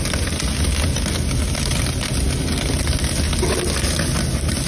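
Raw ribeye steaks sizzling on a grill grate over a glowing charcoal fire: a steady hiss with scattered crackles and pops.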